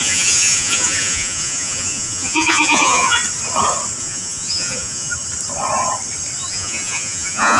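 Goat bleating faintly in short calls, the clearest about three seconds in and a softer one near six seconds.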